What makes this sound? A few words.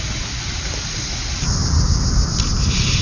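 water splash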